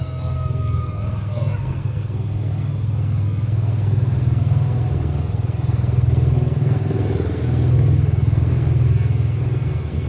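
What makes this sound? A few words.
rooster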